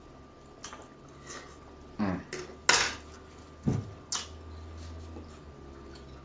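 Metal fork clinking and clattering against dishes and food containers: a handful of short, separate clicks spread over several seconds.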